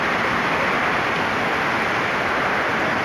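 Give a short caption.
Heavy ocean surf breaking and washing against the foot of a rock sea cliff.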